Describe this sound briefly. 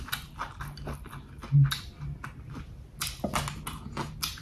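A person chewing chewy jjolmyeon noodles and vegetables close to the microphone: a steady, irregular run of wet mouth clicks and smacks.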